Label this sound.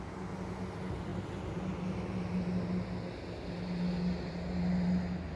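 road traffic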